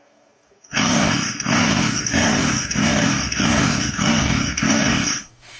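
Echo PAS-266 two-stroke power head being pulled over on its recoil starter with the spark plug out, in about seven rhythmic whooshing surges about two-thirds of a second apart. The engine is water-logged, and each pull blows water and air out of the plug hole into a towel, clearing the cylinder.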